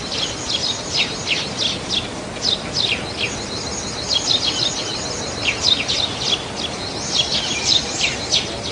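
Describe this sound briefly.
Eurasian tree sparrows chirping.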